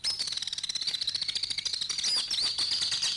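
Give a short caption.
Small birds chirping and twittering in quick, repeated high calls.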